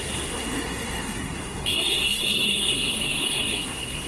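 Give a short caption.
Dense city traffic running steadily, with engines and distant horns.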